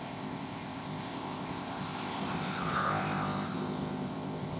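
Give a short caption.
Diesel engines of loaded Mitsubishi Fuso Canter dump trucks labouring uphill. First a passing truck runs with a steady high whine.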